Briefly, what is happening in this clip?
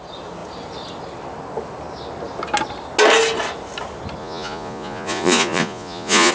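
Metal clattering as the BMW K75's valve cover is handled in a metal drip tray.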